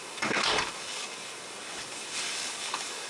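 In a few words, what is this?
knock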